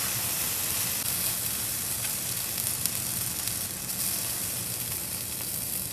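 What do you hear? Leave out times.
Liver kebab skewers with tomato and chilli sizzling steadily on a hot griddle pan while a brush bastes them.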